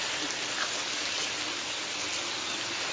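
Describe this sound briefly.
Water spraying from a garden hose nozzle onto frosted plants: a steady hiss.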